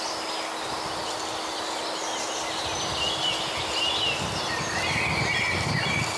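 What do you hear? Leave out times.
Several wild birds singing, with many short chirps and trills overlapping throughout, over a faint steady hum.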